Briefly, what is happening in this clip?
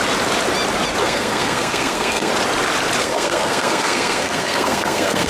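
Shallow river water running and splashing around a grizzly bear wading and pawing at the water for salmon, with a few sharp splashes. Short, high bird calls come through now and then.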